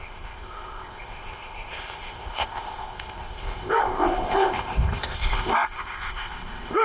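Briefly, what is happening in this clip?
A dog barking in short, separate barks.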